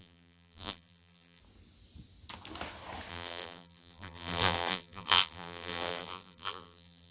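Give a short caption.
Irregular plastic clicks, knocks and scraping from an FCM Soteco commercial vacuum cleaner being handled by hand, its latches worked and its motor head lifted off the drum.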